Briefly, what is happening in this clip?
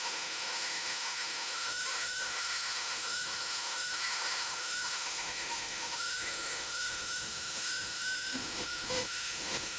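Electric angle grinder with a flap disc grinding rust off a steel hacksaw frame: a steady high whine with a hiss of abrasion, its pitch dipping slightly as the disc is pressed into the metal.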